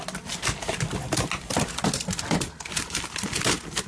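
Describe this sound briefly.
Plastic crinkling and rustling with scattered knocks and bumps as a cat scrambles among plastic bags and storage bins.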